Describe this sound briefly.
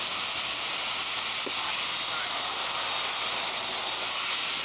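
Baseball pitches popping into a catcher's leather mitt.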